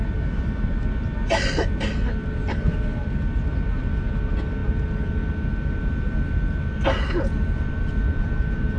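Steady cabin rumble of an Airbus A350 taxiing, with a thin steady whine from its Rolls-Royce Trent XWB engines at taxi idle. Two brief sharp noises from the cabin come about one and a half seconds in and again about seven seconds in.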